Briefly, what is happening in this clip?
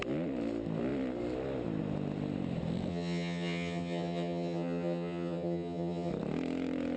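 KTM 350 XC-F's single-cylinder four-stroke dirt bike engine at race pace, its revs rising and falling continuously through throttle changes and gear shifts, heard from a helmet-mounted camera.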